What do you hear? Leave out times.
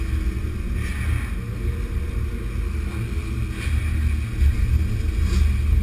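Several motorcycles riding in a group, engines running.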